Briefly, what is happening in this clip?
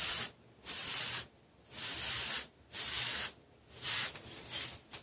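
Wave brush swept through short, wolfed 360-wave hair.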